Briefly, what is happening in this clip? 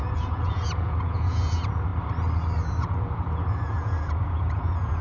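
Peregrine falcon chick giving repeated high, wavering food-begging cries while being fed, in clusters with short gaps, over a steady low rumble.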